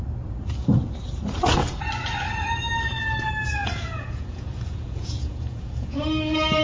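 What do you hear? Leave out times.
Chickens calling.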